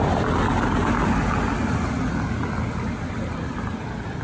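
Street traffic: a car passing, loudest about a second in, then easing to a steady traffic hum.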